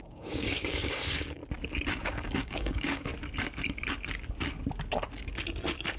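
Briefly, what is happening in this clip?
Close-miked mouth chewing and crunching fresh cabbage kimchi with rice soaked in ice water: a dense run of wet crunches.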